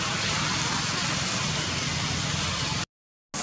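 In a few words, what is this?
ambient noise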